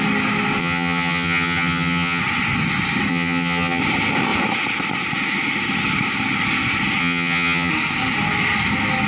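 Military band playing a national anthem, heard under heavy rain and wind noise on the microphone, with sustained notes throughout. A louder rush of noise with a few knocks comes about halfway through.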